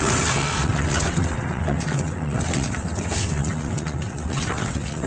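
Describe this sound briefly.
Vehicle engine and road noise heard from inside the cab while driving slowly: a steady low rumble.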